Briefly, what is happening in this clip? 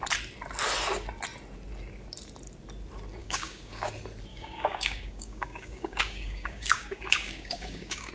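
Close-miked chewing and wet mouth smacks of a person eating boiled egg in curry with rice, with many irregular short sharp smacks.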